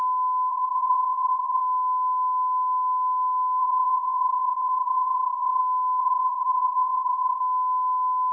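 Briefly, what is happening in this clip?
Censor bleep: one steady, unbroken pure tone laid over the soundtrack to blank out an inappropriate remark.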